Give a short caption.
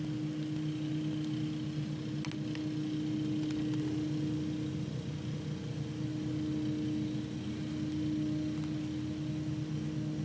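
Riding lawn mower engine running with a steady hum.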